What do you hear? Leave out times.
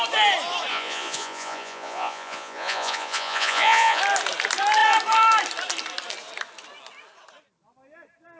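Footballers shouting and calling to each other on the pitch during open play, several voices overlapping, with a few sharp knocks among them.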